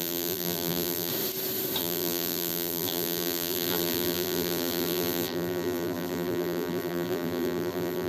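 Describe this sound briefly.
Sliced shallots and garlic sizzling in hot oil in a wok, stirred with a metal spatula that scrapes across the pan now and then, over a steady hum.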